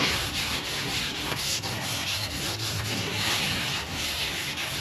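A Scotch-Brite pad scrubbing the wet, painted steel floor of a square-body pickup's bed in quick repeated strokes. The old paint is being scuffed so the spray-in bedliner will stick.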